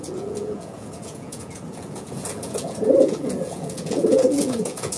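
Racing pigeons cooing: a faint coo near the start, then louder bouts of cooing about three and four-and-a-half seconds in.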